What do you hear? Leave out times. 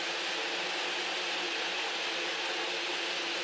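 Personal bullet-style blender running steadily, blending a thick chocolate pancake batter in its upturned cup.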